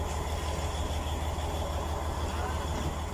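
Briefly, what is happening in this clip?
Small motorboat's engine running with a steady low drone, with voices in the background.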